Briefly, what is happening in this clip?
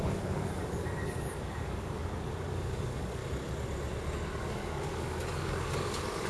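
Steady low rumble of distant engines.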